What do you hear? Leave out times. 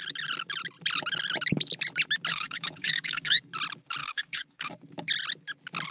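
Bubble wrap and cardboard packaging rustling and crinkling as they are handled and peeled open, a dense run of irregular crackles.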